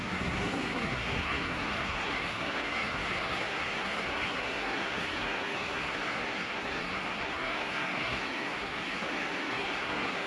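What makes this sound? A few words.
waterfall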